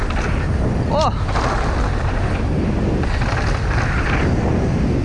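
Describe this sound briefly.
Wind buffeting the rider's camera microphone over the steady rumble and rattle of a downhill mountain bike rolling down a rough dirt and gravel trail.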